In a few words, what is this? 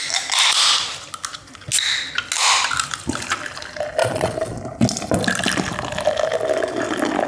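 pouring drink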